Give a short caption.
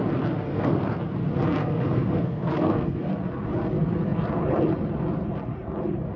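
Display aircraft flying past at an airshow.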